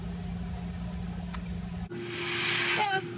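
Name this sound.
room hum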